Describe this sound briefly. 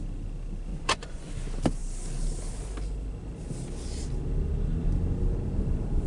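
Steady low rumble inside a Dodge's cabin with the engine running.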